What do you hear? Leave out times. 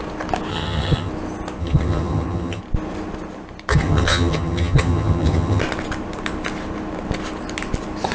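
Hard plastic parts of a 1/6-scale model car seat being handled and pressed together, making a string of irregular sharp clicks and knocks over a faint steady hum.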